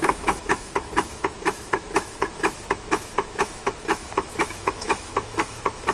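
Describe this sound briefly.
A small 1902 Bing live-steam engine running steadily, making a quick, even ticking with each turn of its flywheel as it drives its boiler-feed water pump.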